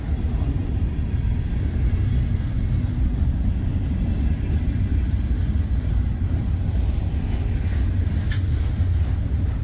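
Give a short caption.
Freight train cars rolling past, a steady low rumble of steel wheels on rail with repeated clicks as the wheels cross rail joints.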